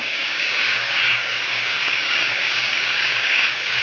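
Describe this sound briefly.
N-scale model train running along the track, heard from on board: a steady rattling whir from its motor and wheels on the rails, with a low hum and a few brief clicks.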